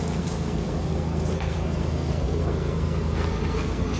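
Car engine running steadily, an even low hum with no change in speed.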